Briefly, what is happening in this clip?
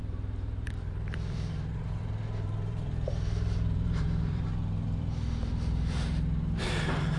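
Diesel truck engine idling steadily.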